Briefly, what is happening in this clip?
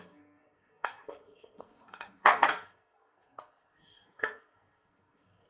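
Ceramic bowls and plates clinking and knocking: about six separate sharp knocks at uneven intervals.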